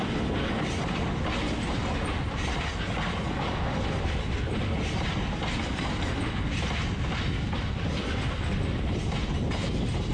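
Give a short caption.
Freight train of covered bogie hopper wagons rolling past close by, a steady rumble with a rapid, repeated clickety-clack of wheels over the rail joints.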